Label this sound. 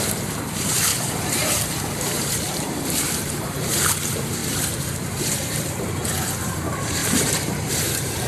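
wading footsteps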